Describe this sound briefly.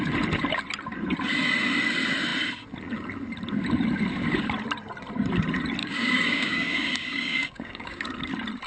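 Scuba diver breathing through a regulator underwater.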